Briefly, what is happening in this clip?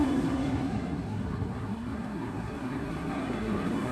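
A line of tractors driving past one after another, their diesel engines running steadily.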